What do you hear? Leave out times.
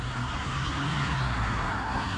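A car passing on the street.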